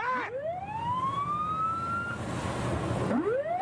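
A siren sounding: a brief quick warble, then two slow rising wails, each climbing for about two seconds and then stopping, the second beginning about three seconds in. Beneath it is a steady rushing noise.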